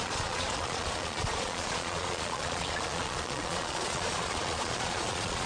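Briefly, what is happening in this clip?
Steady rain and runoff water trickling, with scattered sharp drip ticks.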